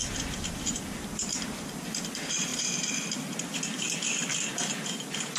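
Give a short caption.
Light, irregular metallic clicks and ticks of small steel M8 nuts and tools being handled on an engine's cylinder studs, as two nuts jammed together are unlocked and moved to the next stud.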